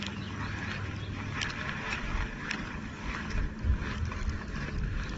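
Spinning reel of an Eagle Claw Pack-It telescopic rod being cranked to retrieve a lure, making a run of light clicks. There are a few low thumps about halfway through.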